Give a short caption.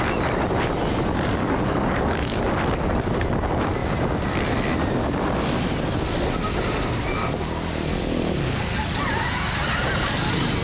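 Onboard sound of a Stark Varg electric motocross bike ridden at race pace on a dirt track: steady wind rushing over the camera microphone and knobby tyres churning loose dirt. Short high whines come through now and then, in place of an engine note.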